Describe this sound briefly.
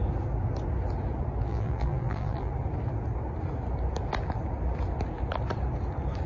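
Outdoor woodland ambience.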